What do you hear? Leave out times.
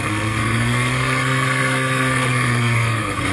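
1974 Rupp Nitro snowmobile's two-stroke engine heard from the rider's seat.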